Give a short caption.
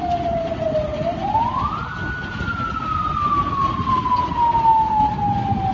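A siren wailing.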